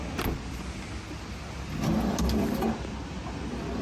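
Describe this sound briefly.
Stainless steel undercounter ice maker door and refrigerated beverage drawer being handled.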